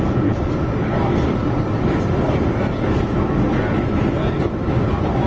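Loud, steady rumble of an R46 subway car running through the tunnel, heard from inside the car.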